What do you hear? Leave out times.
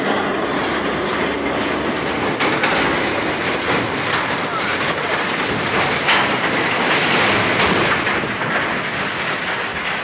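Floating dry dock and its crane collapsing into the water: a loud, steady clattering rumble of metal.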